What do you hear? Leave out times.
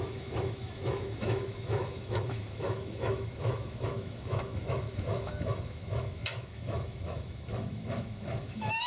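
Narrow-gauge steam locomotive 764.408 'Cozia 1' hissing steam from beside its cylinders as it starts away.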